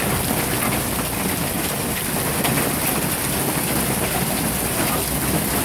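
Hail and rain falling steadily: a dense patter of many small hits.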